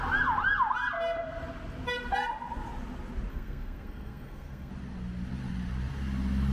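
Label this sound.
siren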